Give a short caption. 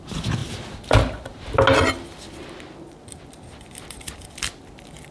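Raw shell-on shrimp being cut and handled on a plastic cutting board.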